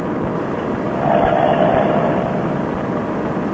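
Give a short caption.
Paramotor trike's engine and propeller running steadily in flight, picked up through a Bluetooth headset microphone.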